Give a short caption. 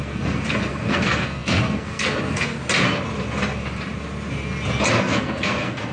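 SANY hydraulic crawler excavator digging soil: its diesel engine runs steadily while the bucket and boom give repeated sharp clanks and knocks.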